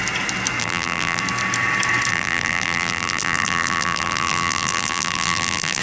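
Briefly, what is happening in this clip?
Model freight train rolling over the layout's track, its wheels clicking rapidly over rail joints and turnouts, with a shifting squeal from the wheels. It grows steadily louder as the train approaches.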